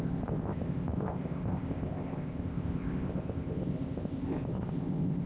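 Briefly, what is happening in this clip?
An engine running at a steady pitch, with wind gusting on the microphone.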